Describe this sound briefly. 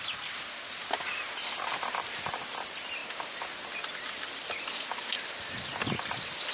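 An insect chirping continuously in a fast, even, high-pitched pulse, like a cricket, with scattered bird calls behind it.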